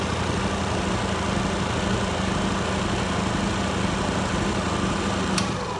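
Alternator test bench's electric motor spinning a belt-driven alternator, running steadily with a hum and a whirring whine. A sharp click comes near the end, then the motor starts to spin down with a falling pitch.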